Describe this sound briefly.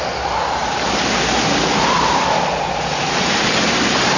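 Steady rushing noise that swells and eases in slow waves, with a faint wavering tone underneath.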